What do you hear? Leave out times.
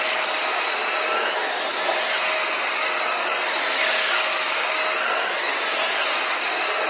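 Shark Duo slim upright vacuum cleaner running on carpet.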